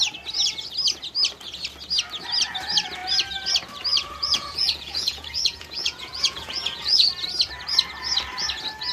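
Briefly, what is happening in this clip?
A basketful of newly hatched upgraded native chicken chicks peeping nonstop.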